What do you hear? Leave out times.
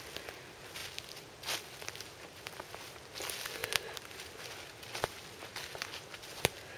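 Footsteps through forest undergrowth, leaves and brush rustling.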